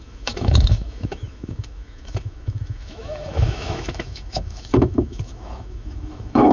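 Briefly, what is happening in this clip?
Metal seat-belt latch plates and buckles clicking and clattering in a string of sharp clicks and clanks.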